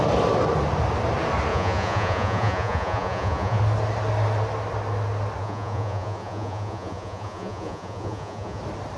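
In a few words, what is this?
hum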